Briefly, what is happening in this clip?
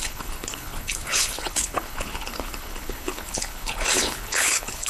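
Close-up mouth sounds of a person biting and chewing soft durian flesh: irregular clicks and smacks, with a few louder bites along the way.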